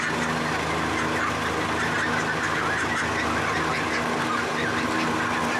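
Young Canada geese and mallard ducks calling as a flock: many short, overlapping calls and honks, over a steady low hum.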